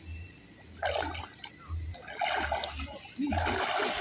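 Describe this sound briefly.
Shallow muddy swamp water splashing and sloshing as people wade through it and plunge their arms in, hand-fishing.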